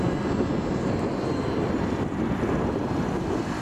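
Drone of a radio-controlled model autogyro's motor and propeller flying overhead, under a gusty low rumble of strong wind on the microphone.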